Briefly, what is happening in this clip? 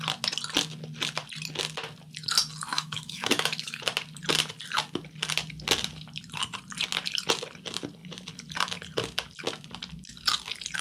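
The hard sugar shell of candied tangerine (tanghulu) crunching and crackling as it is bitten and chewed.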